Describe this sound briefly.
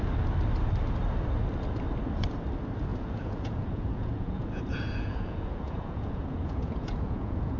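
Steady road noise from passing traffic, with a low rumble under it, during a ride along a street.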